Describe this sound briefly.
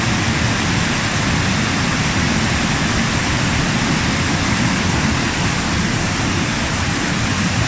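Waterfall cascading over rocky steps: a loud, steady rush of falling water.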